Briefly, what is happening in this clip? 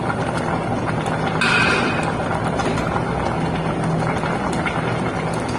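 Pot of sardine and spinach soup simmering, a steady low bubbling.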